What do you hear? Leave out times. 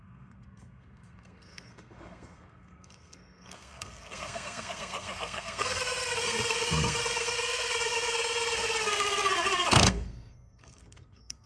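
DeWalt cordless driver sinking a self-tapping screw through an aluminum bracket into the radiator support.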